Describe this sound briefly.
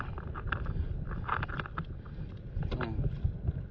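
Wind rumbling on the microphone over water sloshing and splashing around a stand-up paddleboard and its paddle, with scattered small knocks.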